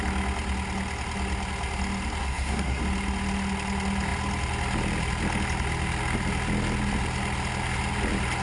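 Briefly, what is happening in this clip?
Cessna 172's piston engine and propeller running at idle as the plane taxis, heard from outside the cabin.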